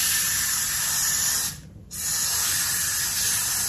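Aerosol hairspray sprayed onto a wig cap in two long hissing bursts, with a short break between them about halfway through, to make the cap stick down around the edges.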